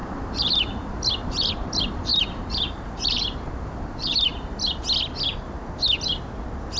Spichrzowa, Gorzów Wielkopolski, Polska - Birds on the east boulevard
Birds around the east boulevard by the river.